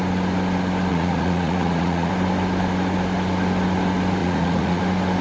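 Room tone with a steady low electrical hum, unchanging throughout.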